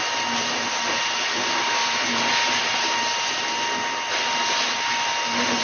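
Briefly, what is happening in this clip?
Pet grooming dryer blower running steadily: a constant airy hiss with a thin, steady high whine.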